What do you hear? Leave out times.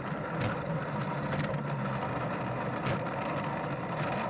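Habu 32's electric ducted fan running with a steady whine, picked up by the keychain camera on the airframe.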